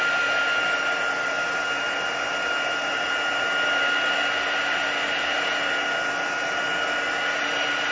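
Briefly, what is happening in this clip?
Handheld dryer running steadily to dry freshly applied stencil chalk on a painted wooden sign: a rush of blown air with a steady high whine, swelling a little as it is moved over the surface.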